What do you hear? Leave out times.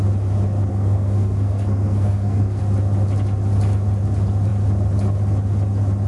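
Inside a moving bus.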